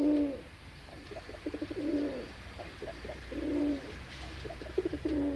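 Domestic pigeon cooing: four rolling coos about a second and a half apart, each led in by a quick run of short notes, over a low steady hum.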